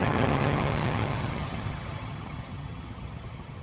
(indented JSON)
{
  "title": "泰和海岸, 太麻里鄉台東縣 - sound of the waves",
  "date": "2018-04-05 15:49:00",
  "description": "At the beach, Low tide low sea level\nZoom H2n MS+XY",
  "latitude": "22.60",
  "longitude": "121.01",
  "timezone": "Asia/Taipei"
}